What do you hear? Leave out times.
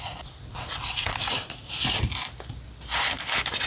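Close-up paper and stationery handling for diary decorating: many sharp clicks and taps.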